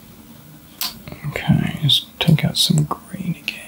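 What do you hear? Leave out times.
A man's voice speaking low and indistinctly under his breath.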